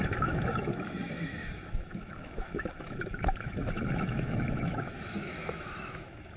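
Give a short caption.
Scuba breathing through a regulator, heard underwater.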